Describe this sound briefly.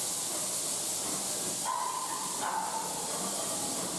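Steam locomotive and its coaches moving along a station platform.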